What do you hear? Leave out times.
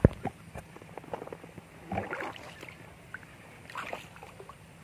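Several sharp knocks and lighter clatter of gear against a small boat.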